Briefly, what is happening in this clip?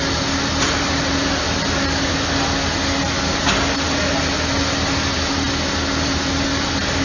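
FRP dispenser spraying resin and bamboo particles: a steady rush of air through the feed hose and gun, with a constant hum.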